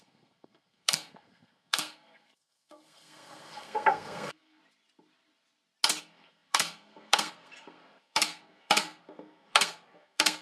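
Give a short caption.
Pneumatic brad nailer firing brads into pine boards.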